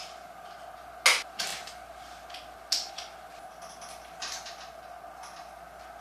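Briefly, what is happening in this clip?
Scattered sharp knocks and clicks of handling as a tall floor-standing mirror is moved and a ring light on a tripod stand is set up.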